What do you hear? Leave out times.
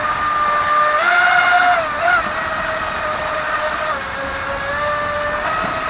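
Small brushless inrunner electric motor of an RC jet ski driving its jet-drive pump, a steady high whine over rushing water.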